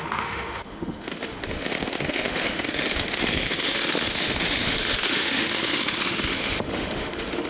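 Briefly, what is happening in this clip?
Fireworks and firecrackers going off all around: a continuous run of scattered bangs and crackles.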